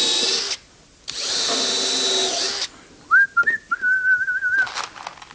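Power drill running in two bursts, about a second and then about a second and a half, working into the corner of a wooden bee box. A man then whistles a short wavering tune.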